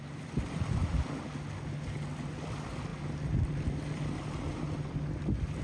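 Motorboat engines out on the river drone steadily under a wash of water and wind noise. Gusts of wind buffet the microphone several times.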